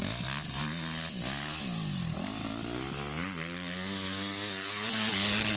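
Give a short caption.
Dirt bike engines revving up and down as motocross bikes ride a dirt track, the pitch repeatedly climbing and dropping through throttle changes and shifts.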